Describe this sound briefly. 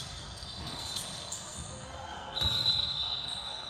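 Basketball game on a gym floor: sneakers squeaking and the ball bouncing.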